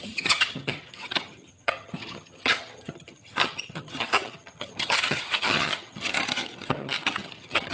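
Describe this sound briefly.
Hands squeezing and rubbing latex balloons.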